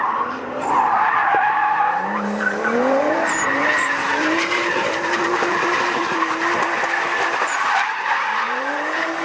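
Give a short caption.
Car drifting.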